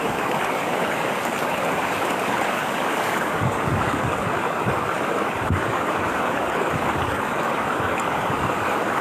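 Steady rushing of a shallow river flowing over stones, with a couple of low bumps on the microphone about three and a half and five and a half seconds in.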